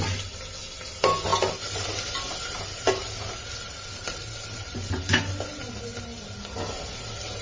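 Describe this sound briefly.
Chopped onion and green chillies sizzling in hot oil and cumin in an aluminium pressure cooker. They are stirred, and the stirring tool knocks and scrapes against the pot now and then.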